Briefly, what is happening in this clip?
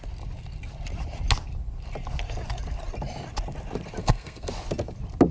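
Wind buffeting the microphone with a low rumble, and a clatter of clicks and knocks as the camera on its mount is handled.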